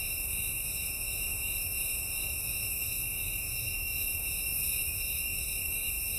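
Night chorus of crickets: a steady high shrill trill with fast repeated chirping pulses layered over it.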